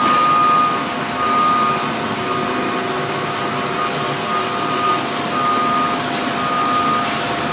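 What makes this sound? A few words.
beeping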